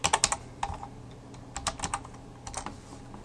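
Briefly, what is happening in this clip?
Computer keyboard typing.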